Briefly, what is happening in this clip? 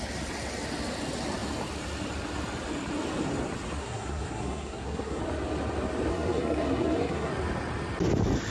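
Riding on a motorcycle in city traffic: the engine and road noise run steadily under wind rushing over the phone's microphone.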